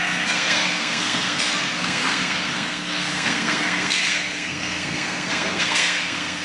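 Ice hockey play: skates scraping and carving on the ice, with sticks on the puck, over a steady low hum in the rink. There are sharper skate scrapes about four and five and a half seconds in.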